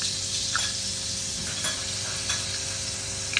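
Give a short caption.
Fenugreek seeds and freshly added turmeric sizzling in hot olive oil in a small pan, a tempering for the dish.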